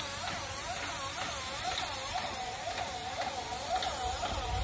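Airless paint sprayer running at full pressure: a steady spray hiss with a rhythmic pulsing about three times a second.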